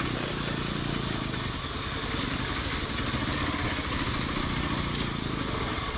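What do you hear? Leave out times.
Single-cylinder 200 cc motorcycle engine running steadily at low speed while the bike rides over a rough dirt trail.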